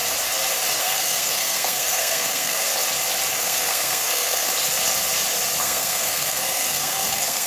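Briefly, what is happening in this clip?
Browned sliced onions sizzling steadily in hot oil in an aluminium pressure cooker.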